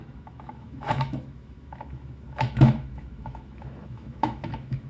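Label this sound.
replica rifle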